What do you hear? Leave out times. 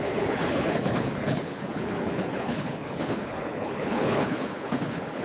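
Norfolk Southern freight train of autorack and tank cars rolling past, its steel wheels clicking and rumbling over the rails.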